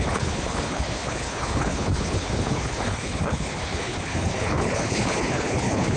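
Heavy surf breaking on a rocky shore and washing through the gaps between the rocks, a steady rush of sea noise, with wind rumbling and buffeting on the microphone in a few brief gusts.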